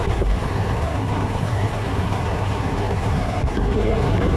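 Steady low mechanical rumble, with two short knocks: one about a third of a second in and one about three and a half seconds in.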